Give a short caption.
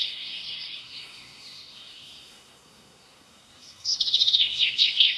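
A small songbird singing.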